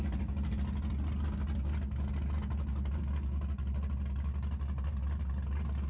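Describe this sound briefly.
A car engine idling close by: a loud, steady low rumble that never changes pitch or level, with no revving.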